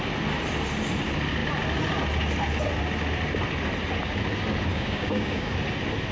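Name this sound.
escalator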